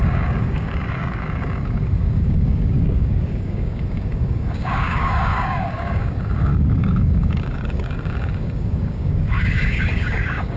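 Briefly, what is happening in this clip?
Wind rumbling on the microphone and choppy water lapping around a kayak during a fight with a fish.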